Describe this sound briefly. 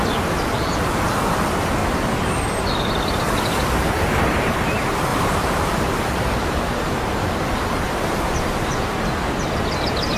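Steady outdoor background noise, the hum of distant traffic and wind.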